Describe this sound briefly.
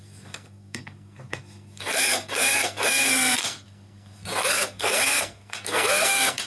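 Cordless drill-driver run in short trigger pulses to drive screws into a pine bed frame: six bursts in two groups of three, the motor whirring up and dropping back each time.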